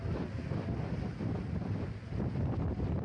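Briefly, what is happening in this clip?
Wind buffeting the microphone in uneven gusts, over the rush of sea waves breaking and foaming against shoreline rocks.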